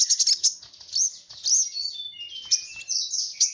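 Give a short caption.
Male olive-backed sunbird (sogon) singing loudly and almost without a break: bursts of rapid high trills and chirps, mixed with short downward-sliding notes.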